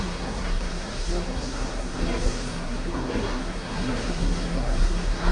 schritte und gespräche zur vernissage von studentenarbeiten auf der altitude 08 der Kunsthochschule für Medien (KHM)
soundmap nrw: social ambiences/ listen to the people - in & outdoor nearfield recordings
17 July 2008, 14:00